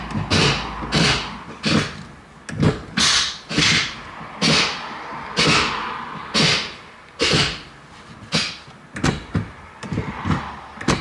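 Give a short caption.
Honda Civic 6-speed manual gear lever with a 3-way adjustable short shifter, shifted by hand through the gears.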